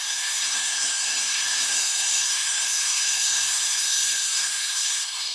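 Angle grinder running at full speed with its disc grinding on a cast iron caster fork, taking off metal for clearance where the wheel was rubbing. The steady whine is cut about five seconds in, and the motor spins down with a falling pitch.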